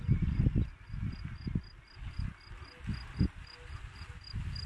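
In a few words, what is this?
insect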